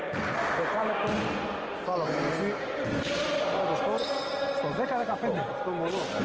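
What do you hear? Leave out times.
Indoor basketball game: the ball bouncing on the hardwood court, sneaker squeaks and players' and coaches' shouts, all echoing in a large gym.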